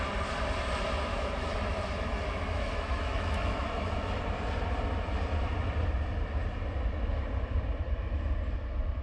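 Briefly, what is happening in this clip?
Boeing 757's twin Rolls-Royce RB211-535 turbofans spooling up to takeoff power.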